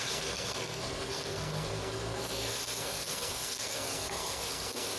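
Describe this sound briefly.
Eggs and sardine-chili paste sizzling in a non-stick wok while a wooden spatula stirs and scrambles them, the hiss swelling with each round of stirring. Several sharp knocks of the spatula against the pan stand out.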